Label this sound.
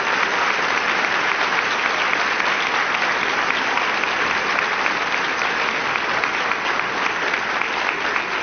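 applause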